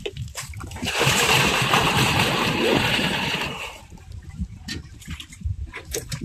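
Spray from an HTP power sprayer's spray gun, hissing and splashing, starting about a second in and cutting off sharply near four seconds in, followed by faint scattered knocks.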